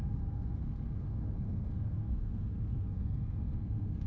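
Airbus A350-900 cabin noise during the take-off roll: the Rolls-Royce Trent XWB engines at take-off power and the rumble of the landing gear on the runway, a steady, loud low rumble with a faint steady hum above it.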